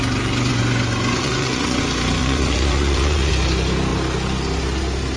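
Small motor scooter engine running steadily as the scooter rides off, its low note dropping lower about two seconds in.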